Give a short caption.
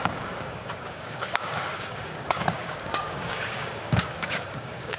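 Badminton rally.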